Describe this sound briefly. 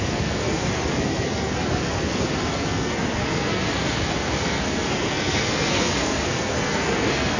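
Steady rushing noise of wind buffeting the microphone, heaviest and most unsettled in the low end.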